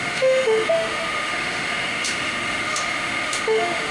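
A few sharp clicks from an SD card being handled in a laptop's card slot, over a steady high electrical whine, with a few short soft tones.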